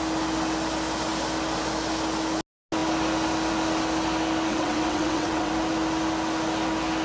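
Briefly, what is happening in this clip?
Sandblasting inside an HBM blast cabinet: a steady, loud hiss of compressed air and abrasive blasting the coating off a part, with a steady hum underneath.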